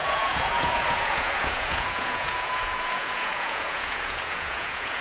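Audience applauding steadily, with a few thin high tones over it.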